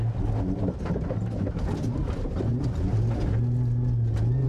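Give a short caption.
Suzuki Grand Vitara rally car's engine under hard driving, heard from inside the cabin, its pitch climbing and dropping again and again, with frequent sharp knocks and rattles from the car running over the rough dirt track.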